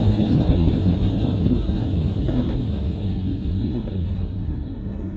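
Vario tram running, heard from the driver's cab: a steady rumble that gradually grows quieter, with a few sharp clicks near the end.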